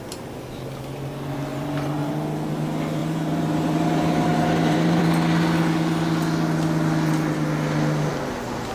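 Motor vehicle engine running at a steady pitch, growing louder through the middle and cutting off abruptly near the end.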